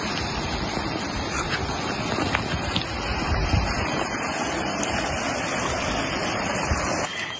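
Steady rushing of flowing water from a stream or waterfall, which drops away shortly before the end.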